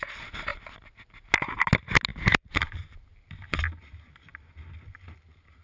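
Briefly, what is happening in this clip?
Handling noise from a camera being moved about by hand: irregular knocks, scrapes and rubbing close on its microphone, in two denser flurries, with a low rumble in between.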